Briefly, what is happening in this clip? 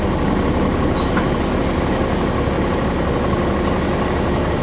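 Caterpillar C13 diesel engine and ZF Ecomat 6HP594C automatic transmission of a 2009 NABI 40-SFW transit bus, heard from the back of the bus.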